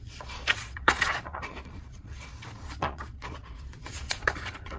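Paper pages of a large softcover workbook being turned and brushed by hand: several short papery swishes, the clearest about a second in, about three seconds in and near the end.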